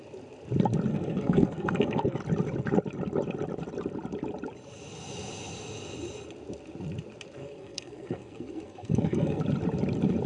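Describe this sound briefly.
Scuba diver breathing through a regulator underwater.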